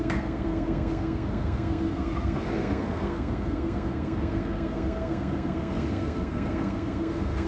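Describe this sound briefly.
Heavy engine running steadily.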